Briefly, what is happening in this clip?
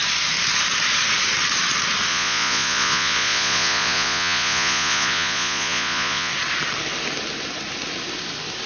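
N gauge Microace Meitetsu KiHa 8000 series six-car model train running on TOMIX superelevated track, its wheels and motor making a steady, hiss-like running noise.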